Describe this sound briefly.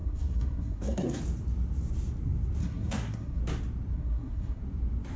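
Workshop drawers being opened and shut and tools knocking about while someone rummages for a pick.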